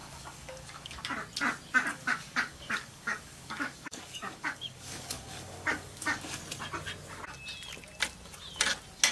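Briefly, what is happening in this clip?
Domestic ducks quacking in repeated bursts of short calls, with occasional metal clinks from the aluminium cooking pot and its lid.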